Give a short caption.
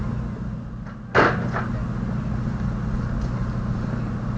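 Steady low hum and hiss of background room noise.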